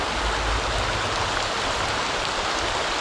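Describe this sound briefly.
Small mountain stream running over rocks in a shallow riffle: a steady rush of water.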